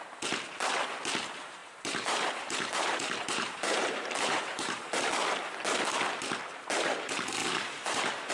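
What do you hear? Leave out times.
Aerial fireworks bursting in a rapid, continuous string of sharp bangs, each trailing off in an echo.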